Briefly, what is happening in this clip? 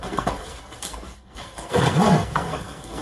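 Unboxing a plastic-wrapped tripod stand from a cardboard box: irregular rustling of plastic wrap and cardboard with handling knocks and thumps.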